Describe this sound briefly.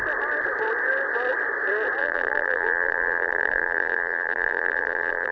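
A 27 MHz citizens-band AM transceiver's speaker receiving: a steady rush of static with faint, wavering distant voices coming and going under it, stations heard by sporadic-E skip.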